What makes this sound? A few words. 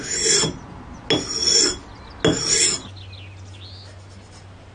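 whetstone, hatchet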